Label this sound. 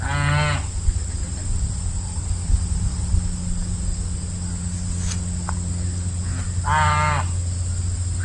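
bird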